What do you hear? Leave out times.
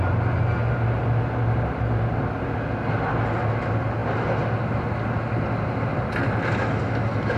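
Scrapyard material handler's diesel engine running steadily.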